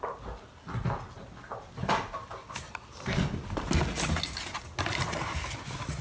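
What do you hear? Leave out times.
Cardboard and paper product boxes handled in and against an open cardboard shipping box.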